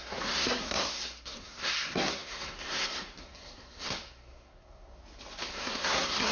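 Thin nylon waterproof cover rustling and swishing in short strokes as it is pulled out and stretched over an ATV's front cargo bag, with a break of about a second just past the middle.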